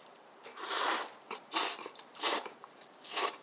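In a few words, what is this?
noodle slurping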